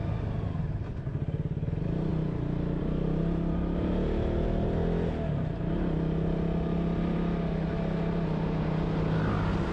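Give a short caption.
Motorcycle engine running under way, its note rising and falling a few times as the speed changes.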